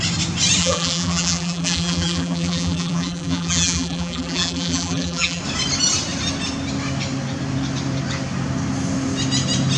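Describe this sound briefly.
Outdoor ambience.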